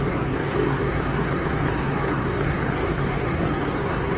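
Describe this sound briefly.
Wood-Mizer LT15 Wide bandsaw mill sawing a cottonwood log: its engine runs steadily under load with the hiss of the band blade in the cut.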